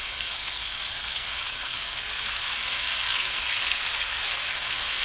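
Food sizzling steadily in a hot pan on the stove as canned diced tomatoes are poured in. The sizzle swells a little about halfway through.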